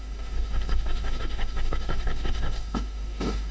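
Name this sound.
scraping tool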